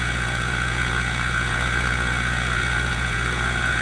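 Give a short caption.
Wing-walking biplane's piston engine and propeller running on the ground while the plane taxis on a grass strip.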